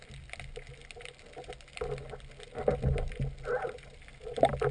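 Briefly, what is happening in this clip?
Water sounds picked up by a camera underwater.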